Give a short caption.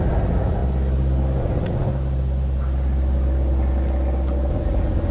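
Dogs barking.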